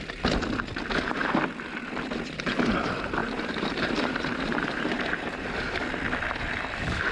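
Mountain bike being ridden over a rough dirt and rock trail: a steady rumble of tyres on the ground, with the frame and chain rattling and knocking on bumps.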